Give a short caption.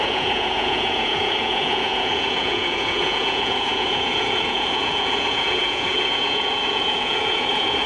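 1/14-scale RC truck running steadily with a continuous engine-like drone and motor whine, over the steady din of the hall.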